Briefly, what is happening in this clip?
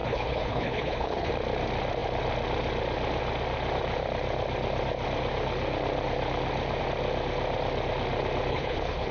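Single-engine light aircraft's piston engine running steadily at idle just after starting, a low drone with even harmonics.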